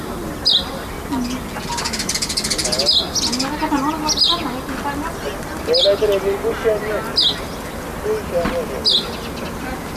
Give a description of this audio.
"Three of Life", Désert du Barhain, ambiance à "l'intérieur de l'arbre" et de son foisonnement de branches